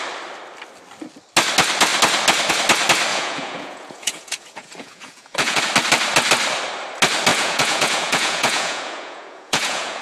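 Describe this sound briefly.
Rapid pistol fire in a practical-shooting stage.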